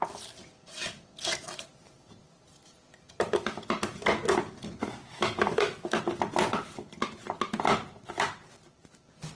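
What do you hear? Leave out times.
Small electric chopper's motor running in two bursts as it chops cabbage coarsely.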